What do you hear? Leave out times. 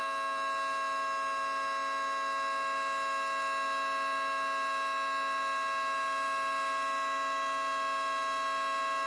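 Federal Signal 2T22B electromechanical dual-tone outdoor warning siren sounding a loud, steady two-tone chord at full speed, its alert signal during a full test.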